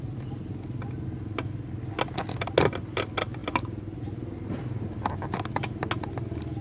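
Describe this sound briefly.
Steady low engine hum, like a motor vehicle running nearby.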